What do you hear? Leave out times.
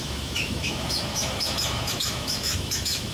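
Pacific parrotlet chattering to itself in a quiet, continuous run of quick high chirps and clicks.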